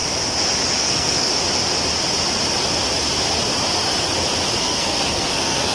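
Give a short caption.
Steady natural ambience at a spring pool: an even rushing hiss like running water, with a constant high-pitched band over it that does not change.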